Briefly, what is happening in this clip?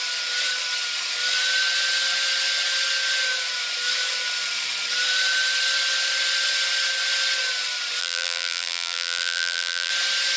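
Angle grinder with a diamond grinding wheel running steadily, sharpening the teeth of a table saw blade.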